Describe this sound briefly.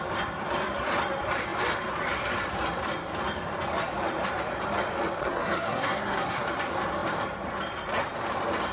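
Drive machinery of a spinning arm thrill ride running steadily: a continuous mechanical whine with fast, irregular clicking over it.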